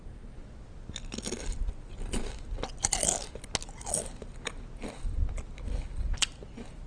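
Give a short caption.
A bag of Lay's Classic potato chips crinkling and crunching in irregular crackly bursts, picked up close on a clip-on lapel microphone.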